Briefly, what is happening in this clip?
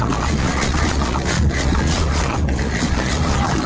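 Wind buffeting the camera microphone, with rustling and scraping as a jacket sleeve brushes against the camera.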